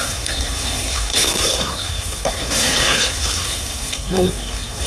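Metal ladle clinking against a wok while soup is ladled: one sharp clink, then a smaller one about a second later, with faint voices in the background.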